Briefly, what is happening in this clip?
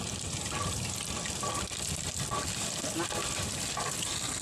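Wet gill net being hauled hand over hand over the gunwale of a wooden outrigger canoe: water dripping and splashing off the net, with many small crackling clicks of mesh and floats against the hull.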